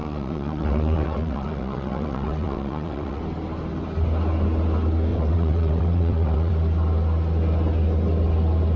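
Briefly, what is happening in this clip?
Cessna 152's four-cylinder Lycoming engine and propeller running with a steady low drone.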